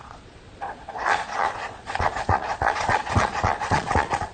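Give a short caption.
Green Sharpie marker writing on a pink Post-it note: short squeaky strokes one after another.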